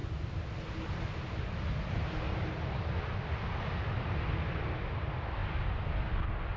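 Jet airliner's engines making a loud, steady rumble with a hiss on top that slowly thins out, mixed with wind buffeting the microphone.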